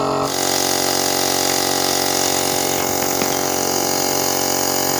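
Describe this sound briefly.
Small air compressor running with a steady, even hum while pressurising a welded fuel tank for a leak test.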